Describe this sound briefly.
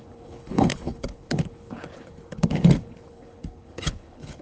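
Sledgehammer blows knocking built-up ice off a Sherp all-terrain vehicle's body, slabs of ice breaking away. About six uneven strikes.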